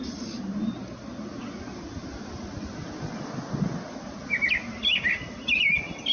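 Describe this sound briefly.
Songbird singing.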